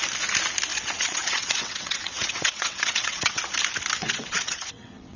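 Crisp, hollow fried phuchka (panipuri) shells tumbling and clattering onto a pile on newspaper, a fast dense rattle of light brittle clicks that stops suddenly about five seconds in.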